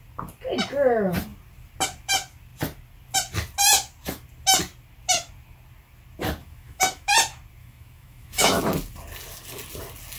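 A squeaky plush dog toy squeaked again and again as a small dog bites down on it: about a dozen short, sharp squeaks in an irregular run that stops about three-quarters of the way through.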